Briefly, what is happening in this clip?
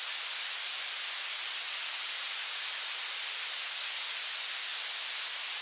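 Steady rushing of river rapids, heard as an even, unbroken hiss.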